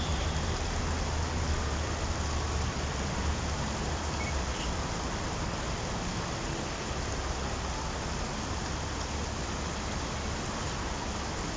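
Steady low rumble and hiss of distant city traffic.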